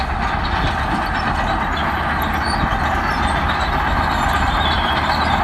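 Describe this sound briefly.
Bulldozer's diesel engine running steadily under load, with a constant low hum and a spread of mechanical noise.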